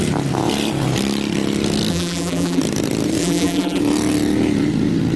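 Racing lawn mower engines running hard at high revs, their pitch stepping up and down.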